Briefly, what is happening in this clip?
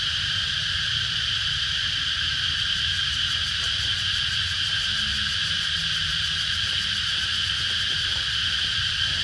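Steady, unbroken drone of forest insects, with a low rumble underneath.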